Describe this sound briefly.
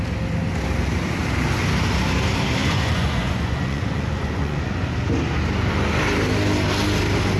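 Small motorcycles and scooters passing one after another on a road over a low engine drone. Each pass swells and fades with engine and tyre noise.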